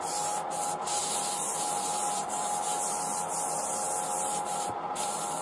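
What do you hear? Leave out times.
Sandpaper held by hand against a wooden vase spinning on a wood lathe: a steady rubbing hiss over the lathe's even running hum.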